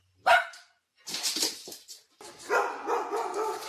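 A dog barking: one short, loud bark about half a second in, then a longer run of barking from a little under three seconds in.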